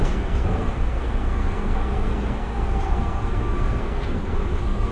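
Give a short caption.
Running noise of a JR 201 series electric train heard from inside the car.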